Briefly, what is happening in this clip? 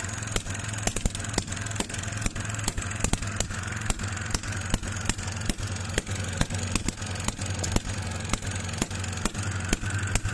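Home-built 12 cm³ single-cylinder two-stroke model engine (Motor 71, Version A) running steadily: a rapid, even train of firing clicks over a low hum.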